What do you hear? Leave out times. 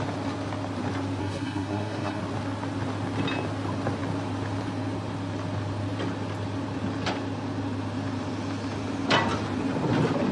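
Steady mechanical running drone of a vehicle with a constant low hum, broken by clanks and knocks.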